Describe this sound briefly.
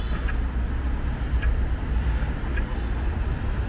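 City street traffic: a steady low rumble of passing cars, buses and scooters.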